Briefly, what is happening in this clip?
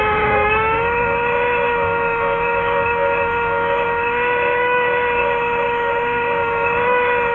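DJI FPV drone's motors and propellers whining steadily in flight.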